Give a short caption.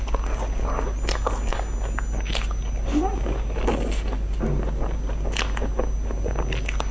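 Close-miked biting and chewing of crumble-topped cream puffs.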